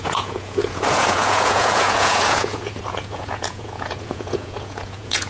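A person eating fried fast food close to the microphone: a burst of crunching about a second in, then quiet chewing with a few sharp mouth clicks near the end.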